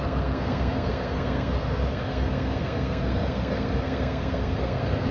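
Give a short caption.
Diesel engines of a dump truck and an asphalt paver running steadily together while paving, the truck tipping asphalt into the paver's hopper: an even, unbroken drone with no distinct knocks or changes.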